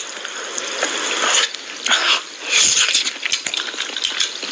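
Close-miked eating sounds: wet chewing and lip smacking, with the squelch of fingers pulling meat off a mutton leg piece in thick curry gravy.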